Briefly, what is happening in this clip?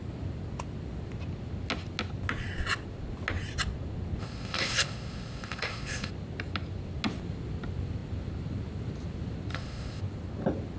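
Camp cooking gear being handled.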